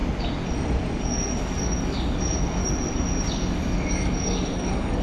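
Freight train of open wagons rolling slowly through a station, a steady low rumble with short, faint high-pitched squeaks recurring about once a second.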